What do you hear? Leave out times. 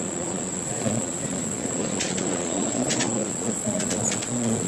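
Steady high-pitched drone of an insect chorus, such as crickets or katydids, with a few short sharp clicks scattered through it.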